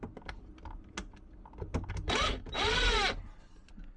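RIDGID cordless drill driving a screw into the cabinet wall: a few light clicks, then two short runs of the motor about two and three seconds in, its pitch rising and falling as the trigger is squeezed and let off.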